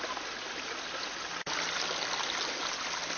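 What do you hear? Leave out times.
Small forest brook trickling through a grassy ditch.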